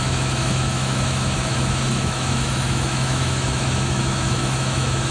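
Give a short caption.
Dive boat's engines running steadily at speed, a constant low drone, over the rush of water and wind.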